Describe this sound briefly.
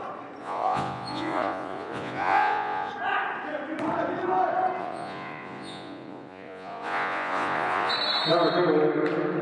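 Live basketball game sound echoing in a gym: a basketball dribbling on the court, with players' and spectators' voices throughout.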